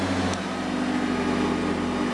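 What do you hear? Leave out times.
Hoover Turbopower 2 upright vacuum cleaner running in low power over sawdust on carpet.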